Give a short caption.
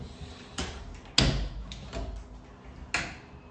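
Quick-release bar clamps being released and a plywood router template lifted off a wardrobe door.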